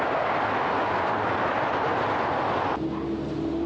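Road traffic: a loud, steady rush of passing cars that cuts off abruptly about three seconds in, leaving a fainter steady hum.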